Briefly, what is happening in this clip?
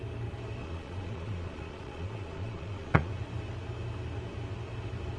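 Steady low hum with a small screwdriver working at the screws on the side plate of a vintage Pflueger Oceanic fishing reel.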